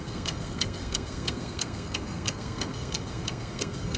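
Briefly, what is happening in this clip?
Brass mechanical clock movement ticking steadily, its escapement giving an even run of sharp clicks.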